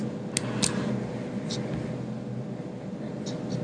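Low steady electrical hum of a recording room, with three short, sharp clicks in the first second and a few fainter clicks later on.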